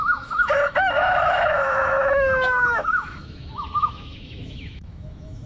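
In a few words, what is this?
chicken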